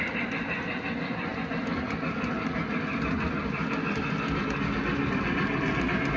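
Model train freight cars rolling along the track: a steady rumble of metal wheels on rail, with faint clicks.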